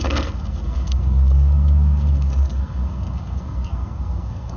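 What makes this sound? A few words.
plastic packaging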